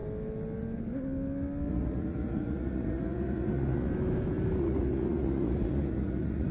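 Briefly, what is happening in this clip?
Honda CBR600RR inline-four engine running under way on the road.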